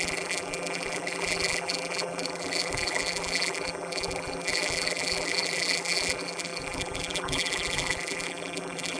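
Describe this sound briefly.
A chorus of calling animals: several fast pulsing trills at different pitches that start and stop again and again, over a steady background hiss.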